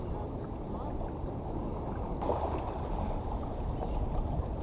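Steady wind noise on the microphone over small waves washing against the jetty's rocks.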